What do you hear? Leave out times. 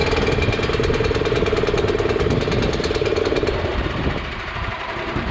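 Honda GX340 single-cylinder engine in a utility golf cart running steadily, its tone shifting a couple of times.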